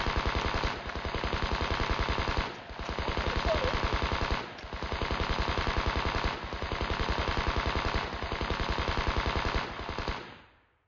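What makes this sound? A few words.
rifle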